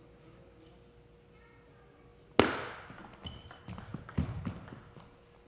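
A table tennis rally: a loud, sharp hit of the ball about two seconds in rings through the hall, then quicker clicks of the ball on paddles and table follow, along with brief squeaks of shoes on the gym floor.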